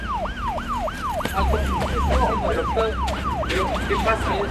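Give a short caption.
A low hum with scattered clicks.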